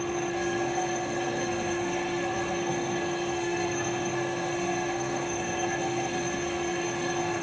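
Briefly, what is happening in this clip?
Canister vacuum cleaner running steadily: an even rush of air under a constant motor whine that holds one pitch and never changes.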